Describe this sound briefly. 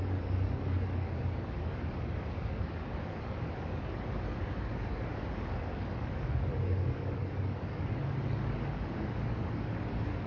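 Steady low rumble of road traffic.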